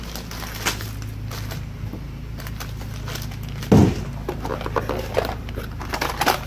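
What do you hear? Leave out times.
Plastic parts bags crinkling and rustling as they are handled.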